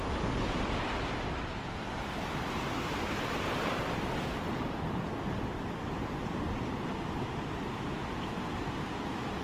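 Ocean surf breaking and washing around the legs in the shallows, with steady wind buffeting the microphone.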